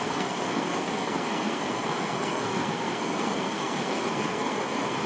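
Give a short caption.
Steady, unbroken rushing of running water, like a mountain stream.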